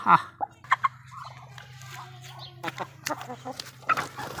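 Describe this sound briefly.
Chickens clucking now and then among foraging Muscovy ducks.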